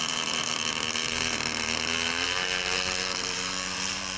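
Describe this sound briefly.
Engine of a large RC scale P-40 Warhawk model opening up for a takeoff run.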